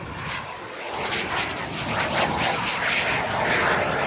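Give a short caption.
The twin JetCat P200 model turbojets of a jet-powered Colomban Cri-Cri running through a flying display.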